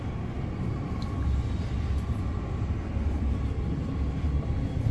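Steady low rumble with a faint constant hum: the background noise of a room, with no distinct event.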